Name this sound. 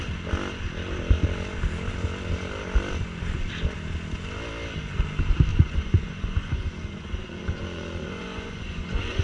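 dirt bike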